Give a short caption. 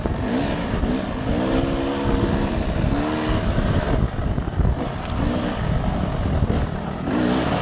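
Dirt bike engine heard from the rider's helmet camera, its pitch rising and falling again and again as the throttle is opened and closed along a trail.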